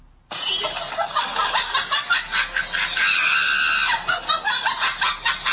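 A person's loud shrieking laughter, starting suddenly about half a second in and going on in quick pulses.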